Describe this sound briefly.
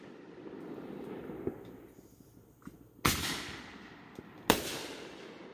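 Aerial fireworks shells bursting: about eight sharp bangs at uneven intervals, each trailed by a rolling echo.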